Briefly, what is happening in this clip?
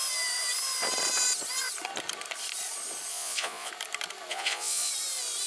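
Electric drill spinning a wire wheel brush against the bottom of a frying pan, scrubbing off rust. It runs in bursts broken by many short pauses.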